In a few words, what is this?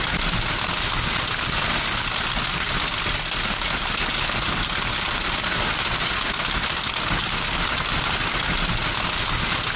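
hail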